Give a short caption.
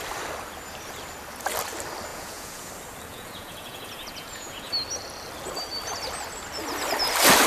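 Outdoor ambience of small birds chirping in quick, high trills over a steady hiss. Three louder rushing swells rise and fade along the way.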